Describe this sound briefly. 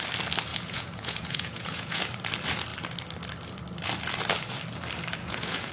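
Plastic ramen noodle packet crinkling and crackling as it is twisted and torn open by hand, with many sharp crackles.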